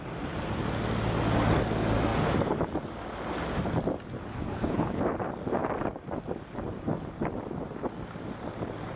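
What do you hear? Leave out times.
AgustaWestland A109S Grand helicopter flying away: a steady rotor and turbine drone with a low hum, growing fainter as it recedes.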